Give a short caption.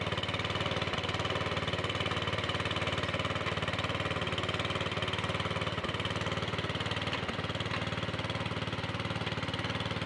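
Sears Suburban 15 garden tractor engine running steadily at an even speed while the tractor pulls on a chain hooked around a bush.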